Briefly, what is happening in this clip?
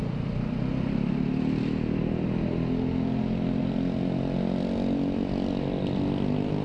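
A Vespa Sprint S scooter's single-cylinder four-stroke engine running on the move, with road and traffic noise.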